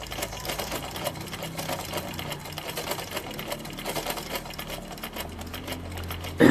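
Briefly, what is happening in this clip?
Domestic sewing machine stitching a test seam at a steady pace, a rapid run of needle and feed clicks, after its thread-tension discs were sanded flat.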